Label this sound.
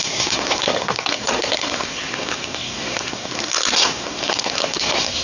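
plastic wrapping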